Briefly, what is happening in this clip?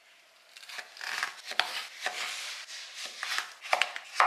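Kitchen work sounds.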